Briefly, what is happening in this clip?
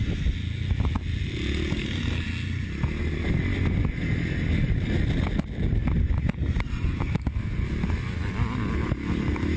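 Single motocross motorcycle engine, a 1983 Husqvarna TC 500, running hard and revving up and down.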